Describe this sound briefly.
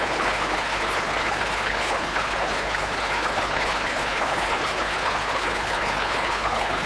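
Steady rush of a bush creek running below, an even water noise with no distinct events.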